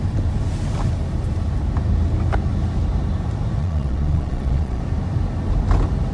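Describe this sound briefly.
A car's engine and tyres at low speed, heard from inside the cabin as a steady low rumble, with a few faint clicks.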